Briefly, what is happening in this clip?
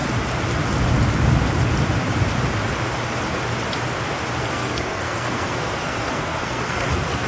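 Steady heavy rain falling on puddled ground.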